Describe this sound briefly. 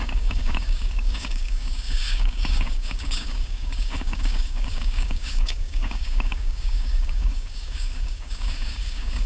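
A gloved hand digging and scraping in wet sand, with scattered short scrapes and crunches over a steady low rumble of wind on the microphone.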